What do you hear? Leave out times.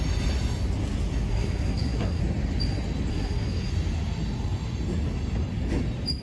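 Freight train cars, covered hoppers and tank cars, rolling past: a steady low rumble of steel wheels on rail, irregular clicks and clanks over the rail joints, and brief high-pitched wheel squeals.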